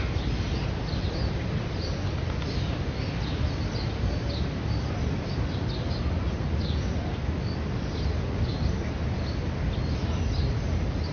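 Outdoor ambience of small birds chirping in short, scattered calls, over a steady low rumble.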